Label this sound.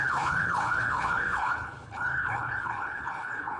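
whistle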